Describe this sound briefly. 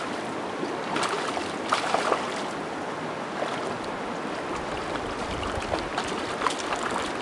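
A hooked fish fighting a fly line, splashing at the river's surface in several bursts.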